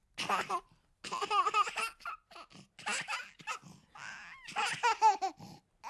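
High-pitched laughter in a string of short bursts with brief pauses between them.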